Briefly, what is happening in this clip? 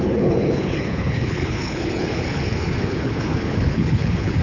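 McDonnell Douglas MD-88's twin Pratt & Whitney JT8D jet engines heard as a steady low rumble while the airliner climbs away after takeoff, mixed with city street noise.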